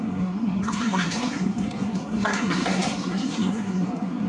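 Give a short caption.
Water running from a kitchen tap.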